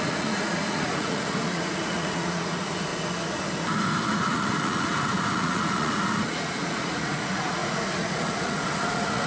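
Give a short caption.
Steady rushing roar of a kiln firing.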